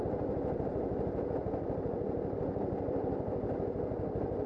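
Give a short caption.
Rail speeder's small engine running steadily as it travels down the track, a constant drone that holds the same pitch throughout.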